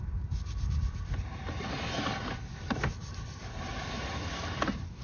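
Sewer inspection camera's push cable being pulled back through the drain line: a steady rubbing and scraping with a few sharp clicks.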